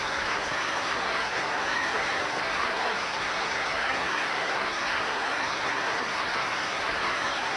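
A large audience applauding: loud, steady, dense clapping that does not let up.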